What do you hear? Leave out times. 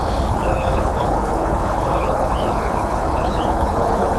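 Steady distant rumble of a Boeing 787's jet engines at taxi power.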